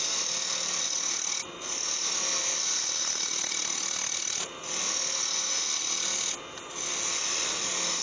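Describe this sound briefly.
Gouge cutting the outside wall of a spalted beech bowl spinning on a wood lathe, a steady hiss of shavings coming off in a clean-up cut. The cut runs in several long passes with brief breaks between them.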